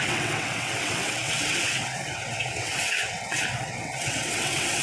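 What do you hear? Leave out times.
Fried noodles sizzling in a hot wok while a metal spatula scrapes and tosses them, with repeated sharp clacks of the spatula against the wok.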